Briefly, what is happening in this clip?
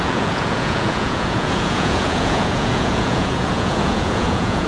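Ocean surf washing steadily against a rocky shore, a loud, even rush of noise, with wind buffeting the microphone.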